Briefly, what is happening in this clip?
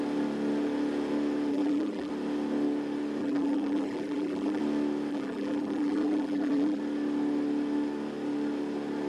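Outboard motor driving a boat at a steady speed, a constant hum whose pitch and level hold even.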